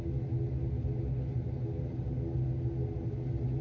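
Airliner cabin noise while taxiing: a steady low rumble of the jet engines and airframe, with a steady deep hum.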